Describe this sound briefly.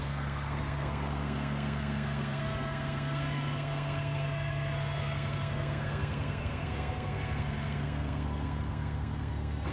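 Kubota BX compact tractor's engine running steadily while it pushes snow with its front blade.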